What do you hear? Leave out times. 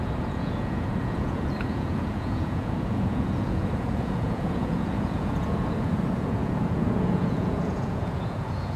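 Outdoor ambience: a steady low rumble.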